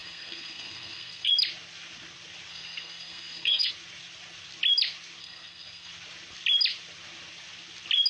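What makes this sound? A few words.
songbird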